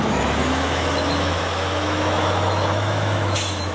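City street traffic with a steady low engine rumble from idling vehicles, and a short high hiss a little before the end.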